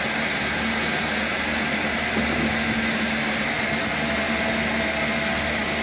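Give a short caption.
Electric motor of a cylinder boring machine running steadily, a low hum with a thin high whine.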